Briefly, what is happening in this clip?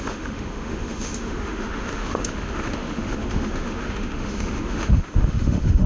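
Mountain bike rolling over a rocky dirt trail: a steady low rumble of wind buffeting the bike-mounted camera's microphone and tyres on loose gravel.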